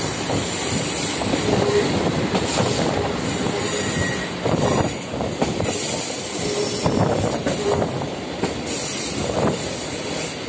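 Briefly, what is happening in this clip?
Railway carriage running along the line, heard through an open window: a steady rolling rumble with shrill wheel squeal coming and going several times as it takes the curves.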